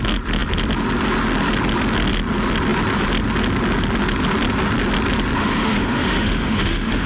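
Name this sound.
wind noise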